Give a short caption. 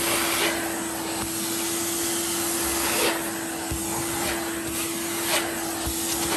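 1993 Numatic Henry HVR200 cylinder vacuum cleaner with its two-stage motor running: a steady motor whine under a continuous rush of suction. The airflow swells into louder rushes a few times as the tool is moved and lifted, and short sharp ticks come in the later part.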